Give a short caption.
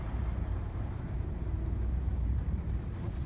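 Diesel passenger train rolling slowly past at close range.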